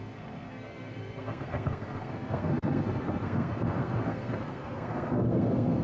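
Thunder rumbling and crackling over a steady hiss of rain, building to its loudest, deepest clap about five and a half seconds in.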